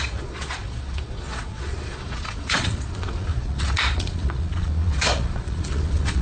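Pickaxe chopping into packed earth, three sharp strikes about a second and a quarter apart, with lighter knocks between them.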